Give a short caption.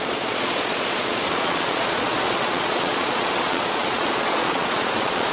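Steady, unbroken rush of Murchison Falls, where the Nile is forced through a rock gorge less than 10 m wide. It is a dense, even hiss of falling water, with more hiss than deep rumble.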